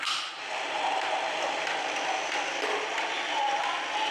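Battery-powered toy train running on plastic track, its small motor whirring steadily with irregular clicks and knocks from the wheels and track joints.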